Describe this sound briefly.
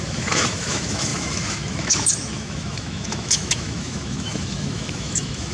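Several short, high-pitched animal squeaks.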